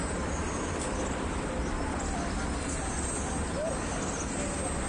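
Steady wind rumble on the microphone, with a few faint, short rising and falling tones in the distance.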